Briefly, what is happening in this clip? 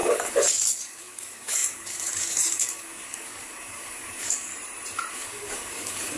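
Metal ladle clinking, knocking and scraping against a large metal wok as a thick sauce is stirred, in irregular clatters. A faint steady high tone runs underneath.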